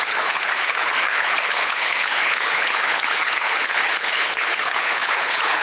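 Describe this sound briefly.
Audience applauding steadily, the clapping holding at an even level without letting up.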